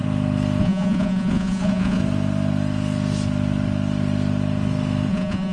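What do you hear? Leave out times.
A machine engine running steadily at constant speed, with a steady whine over it, as the IMT 18026 hydraulic crane is worked.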